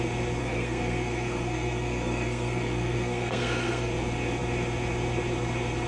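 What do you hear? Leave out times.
Low, steady mains hum from a running Admiral 24C16 tube television whose programme sound is not working.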